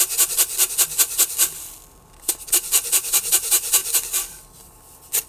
Sound effects > Objects / House appliances
TOONShake-Blue Snowball Microphone, CU Salt Shaker Nicholas Judy TDC
Salt shaker shakes.
Blue-brand, shake, Blue-Snowball, foley, salt, shaker